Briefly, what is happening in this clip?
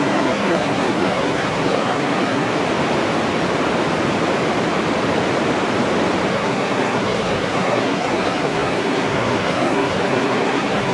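Steady, unbroken rushing of flowing creek water.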